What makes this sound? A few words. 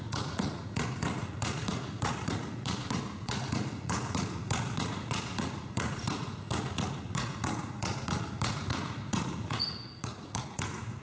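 basketball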